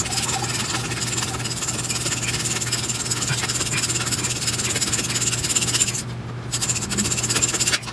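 Open-end wrench turning a sway bar link nut off its rubbed-down, damaged stud threads: a steady metallic scraping and rasping that stops briefly about six and a half seconds in and again near the end, over a steady low hum.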